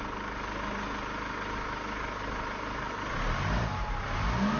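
Chevrolet Orlando's turbodiesel engine idling, then revved briefly twice near the end. The turbocharger's whine rises and falls with the revs.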